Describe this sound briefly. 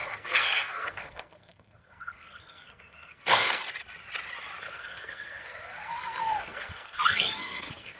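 Radio-controlled monster truck's electric motor and drivetrain whining up and down in pitch as it accelerates and slows in repeated passes, with its tyres spinning and churning wet mud.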